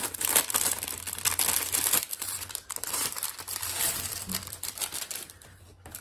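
Thin clear plastic LEGO parts bag crinkling as it is handled and opened, with the small plastic pieces inside rattling as they are shaken out onto the table. The crackle dies away about five seconds in.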